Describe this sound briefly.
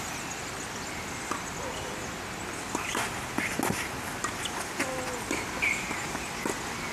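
Tennis ball struck back and forth by rackets in a rally on a grass court.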